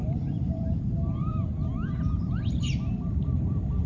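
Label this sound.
monkey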